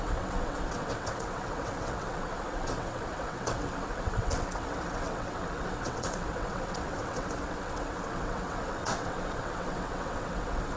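Computer keyboard being typed on: scattered, irregular key clicks with short pauses between bursts, over a steady faint background hum.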